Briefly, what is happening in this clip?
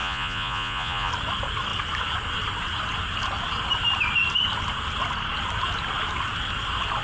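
Rice-paddy ambience: water trickling and dribbling through the paddy with a steady background chorus of frogs and insects. Small birds call over it.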